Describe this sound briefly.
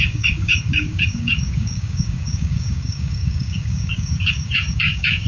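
Night chorus of insects and frogs.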